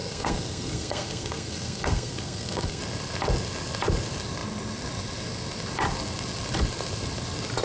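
Chef's knife dicing a red bell pepper on a wooden cutting board: about ten separate, irregular knocks of the blade on the board. Under them, a steady faint sizzle of onions frying in a pan.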